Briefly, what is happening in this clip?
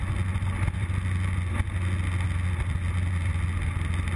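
Motorcycle engine running steadily under way, with wind rushing over the onboard microphone.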